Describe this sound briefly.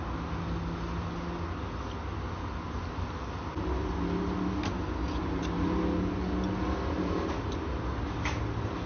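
Steady low rumble of background noise.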